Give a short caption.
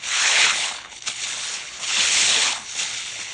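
A sponge loaded with dish soap squeezed in rubber-gloved hands: soft rustling and squishing.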